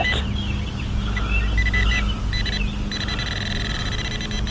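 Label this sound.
metal detector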